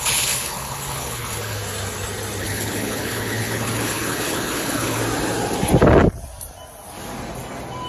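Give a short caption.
Parking-lot background of vehicle engine hum, a steady low drone with traffic noise.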